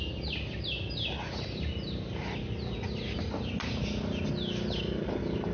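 Birds chirping: a steady run of short, falling high notes, two or three a second. A single sharp click about three and a half seconds in, over a low steady background noise.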